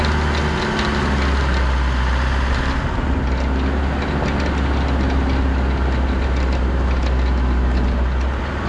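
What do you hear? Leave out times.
A four-wheel drive's engine running at low revs as it crawls down a steep dirt track, heard from inside the cab as a steady low drone with tyre and body noise over the gravel. The drone dips briefly a few times.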